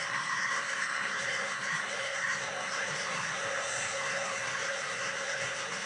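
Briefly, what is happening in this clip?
HO scale model train running on the layout, giving a steady, even mechanical hum with a constant whine.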